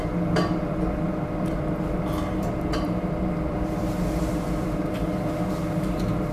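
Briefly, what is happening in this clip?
Steady hum of a fume hood's extraction fan, with a few faint clinks of glass as concentrated ammonia solution is poured from a brown glass bottle into a large Erlenmeyer flask.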